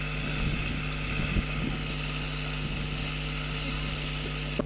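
Steady electrical mains hum from the broadcast audio equipment under faint background noise, with a sharp click about four and a half seconds in, after which only the hum remains.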